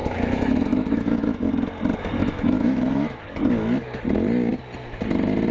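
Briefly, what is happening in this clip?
Two-stroke dirt bike engine revving under throttle during slow wheelie practice.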